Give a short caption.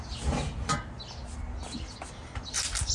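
Hands working food in a bowl of water.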